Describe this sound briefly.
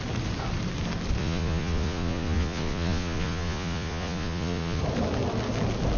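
Light rain in a cobbled street over a steady low rumble.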